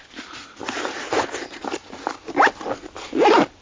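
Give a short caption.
Zip on a backpack pocket being pulled in quick rasping strokes.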